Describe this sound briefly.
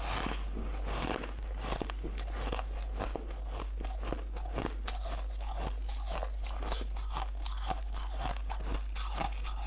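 Crunching and chewing of frosted sweet ice blocks, bitten and crushed between the teeth close to the microphone. Crisp cracks come one after another throughout.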